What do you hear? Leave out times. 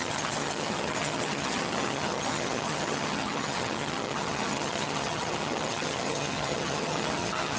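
Shallow pond water sloshing around rubber waders as a person wades in, over a steady rushing background noise.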